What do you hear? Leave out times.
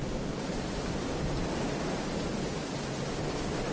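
Strong wind blowing over the microphone: a steady rushing noise, heaviest in the deep end.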